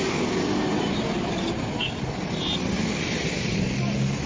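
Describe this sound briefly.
Busy road traffic: motor vehicles running past.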